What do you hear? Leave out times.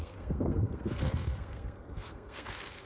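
Outdoor wind rumbling on the microphone, with irregular light rustling.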